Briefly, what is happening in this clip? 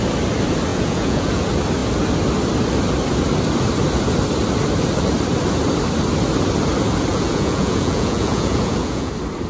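Steady rush of water from a river waterfall and rapids.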